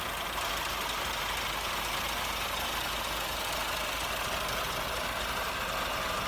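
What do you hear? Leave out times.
Scania R450 truck's 13-litre straight-six diesel idling steadily.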